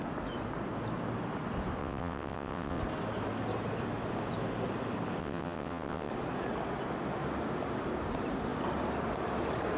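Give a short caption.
Steady outdoor background rush of distant traffic and wind, with a few faint, short, high bird chirps.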